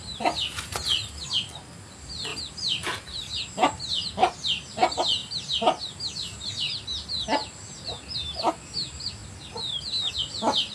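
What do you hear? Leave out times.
A hand lever can opener working its way around the lid of a metal tin can.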